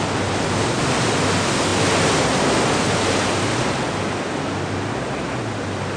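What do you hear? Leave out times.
Loud rushing wash of breaking surf over a low bass line that steps back and forth between two notes.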